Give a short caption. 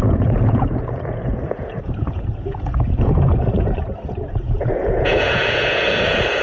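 A scuba diver breathing through a regulator underwater.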